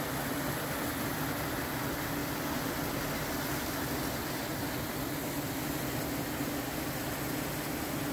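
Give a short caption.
Steaming hot-spring water rushing steadily through wooden troughs, a continuous even roar.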